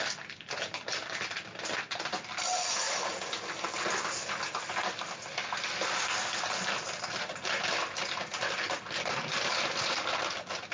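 Dry, uncooked rice grains pouring from a plastic bag into a metal pot: a dense rattling patter of grains hitting metal, loudest about two and a half seconds in, with the plastic bag crinkling in between.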